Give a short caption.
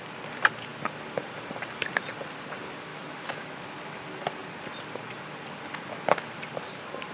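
Close-miked eating sounds of spicy chicken feet being sucked and gnawed off the bone: scattered wet lip smacks and clicks.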